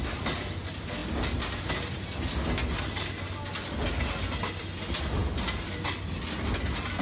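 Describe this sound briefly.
Coil-fed metal stamping press line running: a steady low machine hum under rapid, repeated metallic clanks and the clinking of metal parts.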